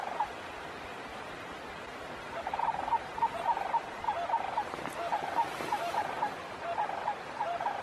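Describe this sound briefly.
An animal's short chirping calls, repeated in quick bursts of several notes, with pauses between the bursts.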